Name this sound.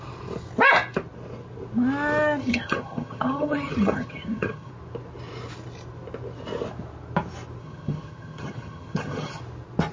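scissors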